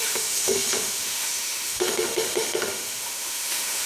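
Boneless chicken pieces sizzling in hot oil in a non-stick pan while a spoon stirs them, scraping and knocking against the pan, with a quick run of knocks about two seconds in.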